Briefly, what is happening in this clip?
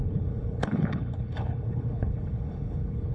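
A .303 Lee-Enfield bolt-action rifle fired.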